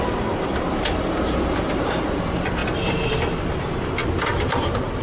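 Scattered plastic clicks and taps of cable plugs being handled and pushed into the back panel of a CCTV DVR, with two louder clicks close together about four seconds in.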